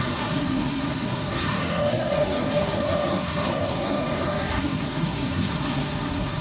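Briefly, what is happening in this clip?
QUICK UA-481 CNC router's spindle routing a wooden panel.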